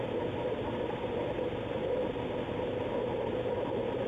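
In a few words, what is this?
background noise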